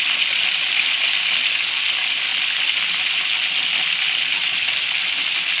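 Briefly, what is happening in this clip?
Whole quails deep-frying in a pan of hot oil with garlic cloves: a dense, steady sizzle of bubbling oil.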